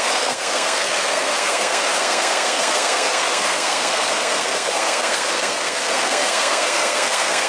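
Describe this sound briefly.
Stream water pouring over a low ledge and churning into white foam, a steady rushing and splashing noise.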